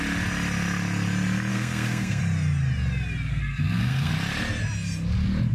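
Off-road 4x4's engine revving hard as it claws through deep mud with its wheels spinning. The revs fall for a second or so from about two seconds in, then climb again.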